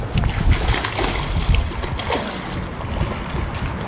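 Wind buffeting the microphone over small waves lapping at a rocky shoreline, with a few short knocks.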